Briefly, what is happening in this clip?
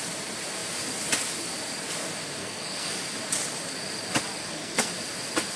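A series of about seven sharp knocks at irregular intervals over a steady rushing hiss.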